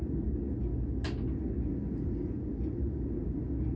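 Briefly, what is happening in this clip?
Steady low rumble of a long freight train rolling past in the distance.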